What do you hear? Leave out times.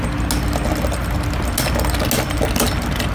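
Two Beyblade Burst tops, Mirage Fafnir and Brave Valkyrie, spinning together in a plastic stadium, clacking against each other in a handful of sharp, irregular clicks over a low steady hum.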